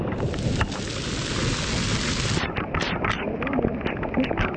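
Heavy rain pelting close by, with many scattered sharp ticks of drops striking and wind buffeting the microphone as a low rumble.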